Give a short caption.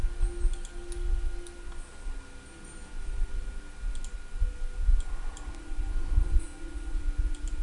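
Scattered clicks of a computer mouse and keyboard, irregularly spaced, over a faint steady high hum.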